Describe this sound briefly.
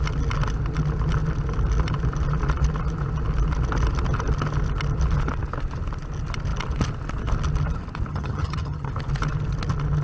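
Off-road vehicle engine running steadily under way on a dirt road, with road and wind noise.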